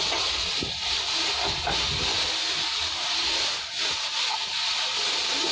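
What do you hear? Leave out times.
Gajar ka halwa (grated carrot cooked down in milk and sugar) sizzling in the pan over the gas flame: a steady hiss with faint scattered pops.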